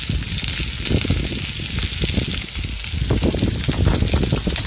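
Sausages and onions sizzling on a steel barbecue hotplate, with a low, gusty rumble of wind on the microphone. A sharp click near the end.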